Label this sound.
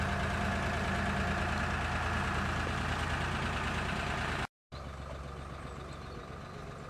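boat engine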